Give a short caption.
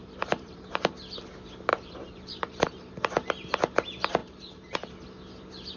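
Chef's knife cutting raw potatoes on a plastic cutting board.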